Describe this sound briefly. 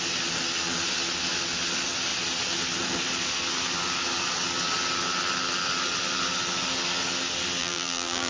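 Bajaj Pulsar 200 NS single-cylinder engine held at high revs at full throttle, with a strong wind rush over the camera.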